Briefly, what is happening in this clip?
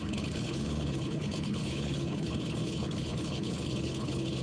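Turbocharged Ford 4.6-litre two-valve V8 being started: the starter cranks briefly.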